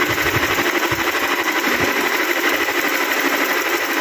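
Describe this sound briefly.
Singer Simple electric sewing machine running steadily, its needle stitching free-motion embroidery through cloth held in a hoop.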